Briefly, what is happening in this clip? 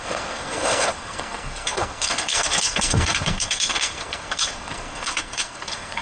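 Folding tripod being handled.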